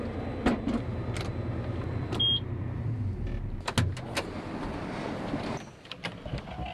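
Combine engine humming low and steady, fading out about three and a half seconds in. A single short beep comes about halfway through that hum, then clicks and knocks of the cab door and of steps down the combine's metal ladder, and a door knob rattling near the end.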